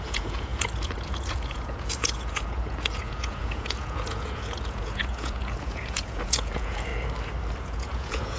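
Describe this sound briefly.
People eating marinated beef short ribs and noodles: chewing and biting, with many small clicks and scrapes, over a steady low hum.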